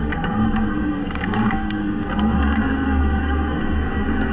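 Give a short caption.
Razor electric motorcycle riding on pavement: a steady low rumble with a faint motor whine that rises and falls in pitch as it speeds up and slows, and scattered sharp clicking rattles from the bike and its handlebar-mounted camera.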